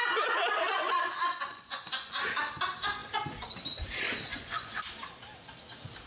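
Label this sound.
laughter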